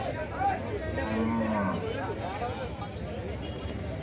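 A zebu bull lowing once, a single call of under a second about a second in, held level and then dropping in pitch at the end, over the murmur of voices.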